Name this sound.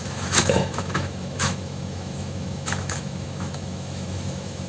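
paper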